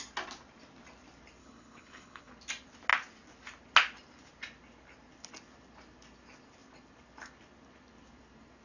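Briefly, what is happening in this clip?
Close-up eating sounds: chewing and lip smacks, with several short sharp clicks.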